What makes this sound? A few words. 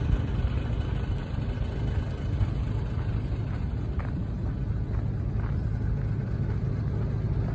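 diesel engine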